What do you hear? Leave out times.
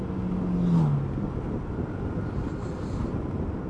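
Motorcycle engine running at road speed under steady wind and road noise on a helmet-mounted camera.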